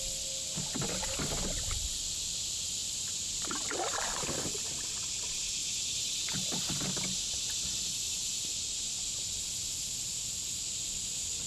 Recording from packraft while paddling down Meramec River
Missouri, United States, 22 August 2021